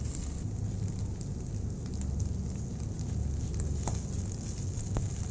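Shredded cooked beef frying in mustard oil in a nonstick pan: a steady sizzle with small crackles as a spatula stirs it, with two short clicks near the end.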